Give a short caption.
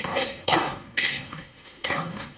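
Fried spices (dried red chillies and coriander and cumin seeds) tipped from a metal pan into a steel mixer jar: dry seeds rattling and crackling against the steel, with irregular clinks and scrapes of metal on metal.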